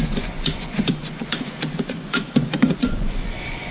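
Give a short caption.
Hand-handling clicks and knocks of metal on metal as a piston in a ring compressor is worked into a cylinder bore of an outboard two-stroke engine block.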